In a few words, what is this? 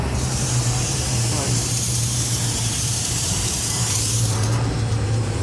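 fog machine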